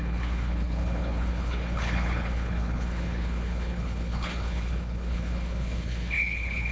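Ice hockey arena sound: a steady low hum with a few faint knocks from play on the ice, then a referee's whistle blown once near the end, a single steady high note lasting just under a second.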